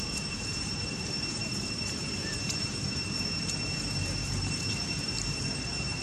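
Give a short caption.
Outdoor ambience: a steady, uneven low rumble like wind on the microphone, under a constant high-pitched insect drone. A few faint ticks come through, and no monkey calls are heard.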